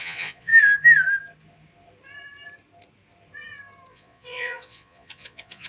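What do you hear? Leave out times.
A cat meowing several short times, with a loud high wavering call among them. Two long hissing noises and a quick run of clicks come in between.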